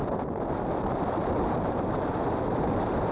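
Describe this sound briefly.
Ocean surf: a steady, even rushing noise with no lulls or separate wave crashes.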